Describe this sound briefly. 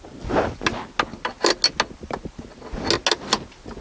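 Irregular metallic clicks and clinks of a stubby spanner on the nut and bracket of a classic Mini's brake light switch as the nut is worked loose by hand.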